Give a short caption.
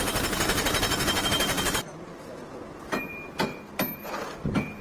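Impact wrench hammering continuously on a large hub-nut socket on a truck's rear wheel hub.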